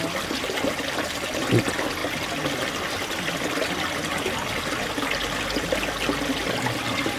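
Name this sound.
stream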